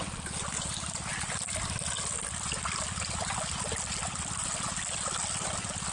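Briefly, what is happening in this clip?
Irrigation water running out of a pump's lay-flat discharge hose and flowing steadily over a flooded vegetable field in a continuous splashing trickle.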